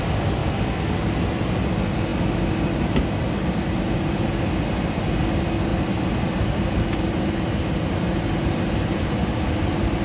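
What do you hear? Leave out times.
Steady drone of running machinery with a constant low hum.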